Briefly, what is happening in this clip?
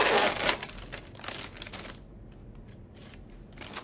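Sterile packaging being handled and opened in gloved hands: paper and plastic peel pouches and a paper drape crinkling and tearing in several bursts.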